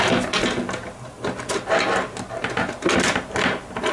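K'nex plastic rods and connectors clicking and rattling as pieces are handled and pressed together: a string of small, irregular clicks, busiest near the start and about three seconds in.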